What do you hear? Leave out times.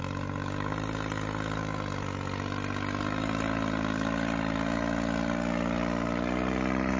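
New Holland 5500 tractor's diesel engine working hard while pulling a heavy loaded trolley.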